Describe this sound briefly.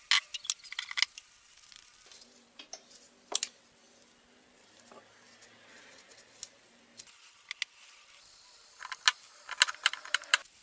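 Scattered sharp clicks and light knocks of a metal brake caliper and masking tape being handled on a workbench.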